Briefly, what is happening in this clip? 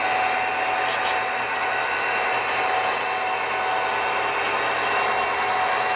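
HO scale model trains running on the layout.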